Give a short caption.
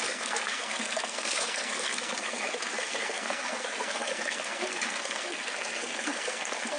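A rocky stream running.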